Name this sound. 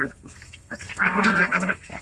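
dog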